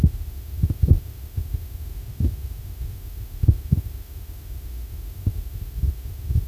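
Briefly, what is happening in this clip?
Irregular dull low thumps over a faint low rumble, with a few louder knocks among them: noise on the microphone of a handheld phone.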